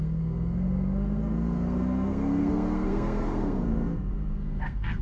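Cammed 5.9-litre Magnum V8 in a Dodge Dakota R/T pickup accelerating hard, heard from inside the cab: the engine note climbs steadily for about three and a half seconds, then drops as the revs fall, and runs on lower. The engine has a high-lift Comp Cams camshaft and a freshly loaded tune.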